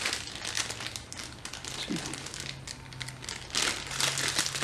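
Clear plastic bag of survival gear crinkling as hands handle it and work it open, louder near the end.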